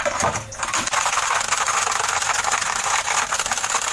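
A metal spoon rapidly stirring and beating frothy cold coffee in a tall jar, clicking and clattering fast against the jar's sides. The clatter runs from about half a second in and stops shortly before the end.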